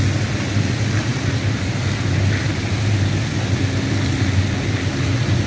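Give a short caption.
Ship's machinery running with a steady low drone over a background hiss.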